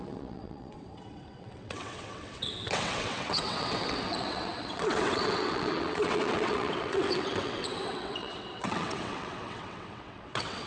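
Badminton rally: rackets strike the shuttlecock about ten times, roughly once a second, each hit ringing on in the hall. Short high squeaks of shoes on the court floor come between the hits.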